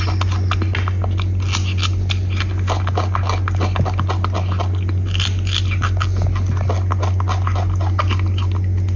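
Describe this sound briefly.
A baby macaque biting and chewing a raw cucumber, giving many small, quick clicks, over a steady low hum.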